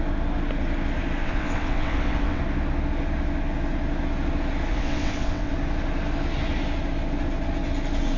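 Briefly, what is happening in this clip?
Mercedes-Benz Citaro G C2 articulated bus running, its engine a steady drone with scattered clicks and rattles.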